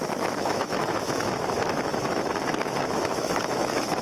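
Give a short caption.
Strong wind buffeting the microphone in a steady roar, over the rush of a choppy, whitecapped sea.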